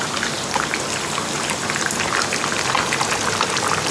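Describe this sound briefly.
A thick stew simmering in a frying pan on a gas burner: steady bubbling full of many small pops.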